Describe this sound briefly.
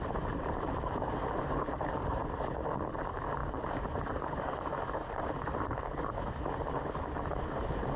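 Mountain bike riding over a leaf-covered dirt trail: a steady rush of wind on the action-camera microphone mixed with the rumble of the tyres on the ground, and a few short knocks from the bike over bumps.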